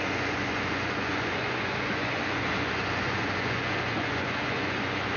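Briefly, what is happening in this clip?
Diesel engines of a transit concrete mixer truck and a trailer concrete pump running steadily under load as concrete is discharged into the pump hopper: a loud, even machinery drone with a low hum.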